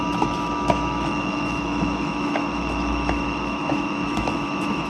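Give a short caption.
A metal spoon stirring rice-flour and egg batter in a plastic container, giving irregular light clicks and scrapes. Under it runs a steady electrical hum with a fixed whine, like a fan or appliance.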